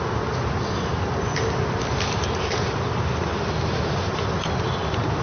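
A mass of honey bees buzzing steadily as a package of bees is installed into a Warre hive. A few sharp clicks sound over the buzz, the loudest about two-thirds of the way through.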